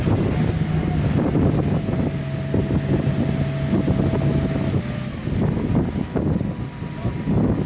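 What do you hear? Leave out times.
Deutz-Fahr tractor engines running under load while pulling and running a Dewulf trailed harvester, its webs and elevator chains rattling steadily.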